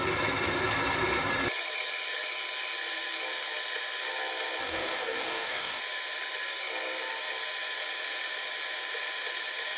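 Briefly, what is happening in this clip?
Benchtop milling machine running.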